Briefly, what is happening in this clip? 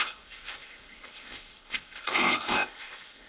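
Irregular clinks and scrapes of utensils against cookware.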